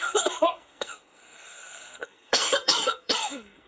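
A boy coughing in two loud bouts, a cluster in the first second and three sharp coughs near three seconds in. Between them there is a softer rustle of cardboard packaging being handled.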